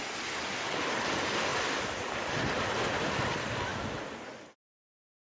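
Sea surf washing onto a sandy shore, a steady hiss that swells and eases as the waves come in, fading out to silence about four and a half seconds in.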